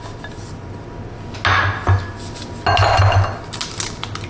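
An egg knocked against the rim of a glass mixing bowl to crack it: a few sharp knocks and clinks of shell on glass, about two seconds in and again in a short cluster around three seconds in.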